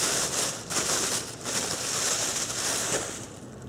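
Rustling with several light knocks as a pump bottle of hand soap and other shopping items are handled, dying down in the last second.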